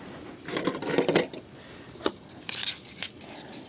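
Dishes and a utensil being handled: a rattling clatter about a second in and a sharp click a little after two seconds. Near the end, a spoon starts scraping around a plastic bowl of pancake batter.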